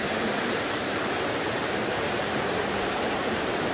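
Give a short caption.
Shallow, rocky forest stream rushing over and around boulders: a steady, unbroken rush of running water.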